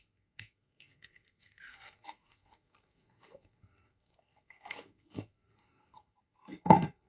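Slime being squeezed and kneaded by hand, giving sticky crackles and clicks, with a loud wet squelch about six and a half seconds in.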